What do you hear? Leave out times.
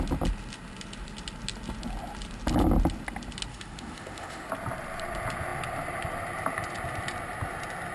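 Underwater ambience over a rocky seabed: a steady crackle of fine clicks, typical of snapping shrimp.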